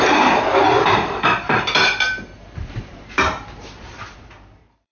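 Clatter of a ceramic plate and a metal spatula being picked up and knocked together, with ringing clinks for about two seconds, then one sharp knock a little after three seconds; the sound stops abruptly near the end.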